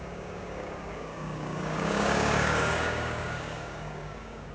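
A motor vehicle drives past. Its engine and tyre noise swell to a peak about halfway through, then fade away.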